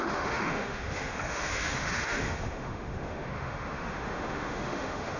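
Small ocean waves breaking and washing up the sand in a steady rush, with one louder surge of water about one and a half seconds in.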